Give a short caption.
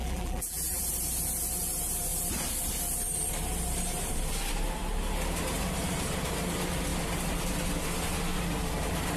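Ikarbus IK-103 city bus running, heard inside the passenger cabin: a steady diesel engine drone with road noise and interior rattles.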